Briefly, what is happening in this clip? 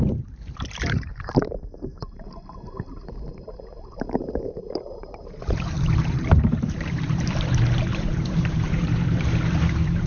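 Kayak paddle strokes splashing in lake water, with wind buffeting the microphone.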